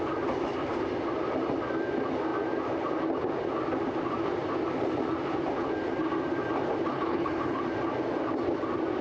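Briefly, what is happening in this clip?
Old Kotoden electric railcar running steadily along the line, heard from inside the cab: the rumble and clatter of the wheels on the track, with a faint high whine.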